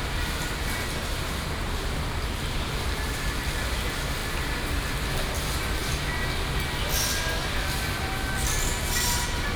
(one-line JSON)
{"title": "新竹市立圖書館, Hsinchu City - small square", "date": "2017-10-30 08:38:00", "description": "A small square outside the library, birds, dog, A group of old people practicing tai chi in the square, Binaural recordings, Sony PCM D100+ Soundman OKM II", "latitude": "24.81", "longitude": "120.97", "altitude": "23", "timezone": "Asia/Taipei"}